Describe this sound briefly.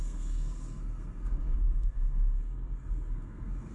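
Cabin sound of a Renault Arkana's 1.3-litre turbocharged four-cylinder petrol engine running at a standstill, a steady low hum.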